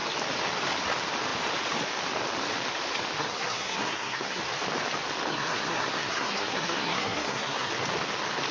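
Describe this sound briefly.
Heavy rain falling on a flooded street, splashing into standing and running floodwater as a steady, even hiss.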